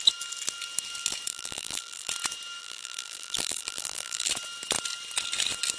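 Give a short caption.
Irregular light clicks, taps and rustles of hands handling computer motherboards, a metal computer chassis and a ribbon cable.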